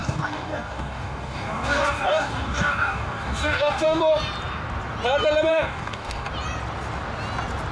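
Voices shouting calls across a football pitch, with loud shouts about two, four and five and a half seconds in, over steady low outdoor background noise.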